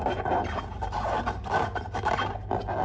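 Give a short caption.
Hands rubbing and squeezing a filled latex balloon, the rubber scraping in quick, irregular strokes.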